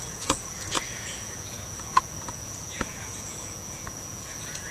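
Crickets chirping, a steady high-pitched trill throughout, with a few faint sharp clicks scattered through it, the loudest a little before the middle.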